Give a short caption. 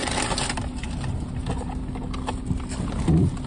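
Inside a car with the engine running: a steady low hum.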